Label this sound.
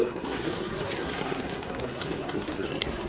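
water splashing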